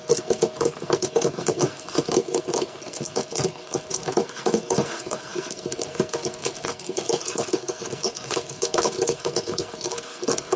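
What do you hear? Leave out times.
Dense, irregular clicking and scraping from small hand-tool work on the phone, running throughout, over a faint steady hum.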